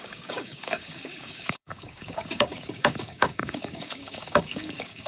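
A large heavy knife chopping through a raw chicken into a wooden log chopping block. Five sharp chops come from about halfway through, unevenly spaced.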